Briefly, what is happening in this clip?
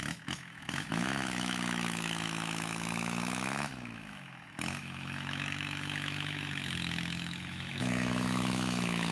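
Kubota L3608 tractor's three-cylinder diesel engine, through a loud aftermarket racing exhaust, working hard as it pushes soil. The engine note rises and falls several times, with a few brief sharp drops.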